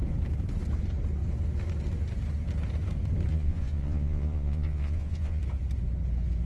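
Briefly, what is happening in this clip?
Car cabin noise while driving on a mountain road: a steady low rumble of engine and tyres heard from inside the car.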